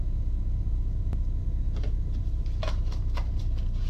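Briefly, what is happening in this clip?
Scattered clicks, taps and rustles as a sealed trading-card box is cut open and its pack and cards are handled, over a steady low hum.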